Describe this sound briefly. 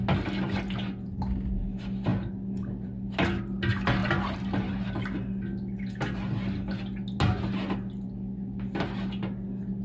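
Water sloshing and splashing as a plastic spoon stirs turkey pieces in an enamelled roasting pan, with scattered knocks and scrapes of the spoon on the pan. A steady low hum runs underneath.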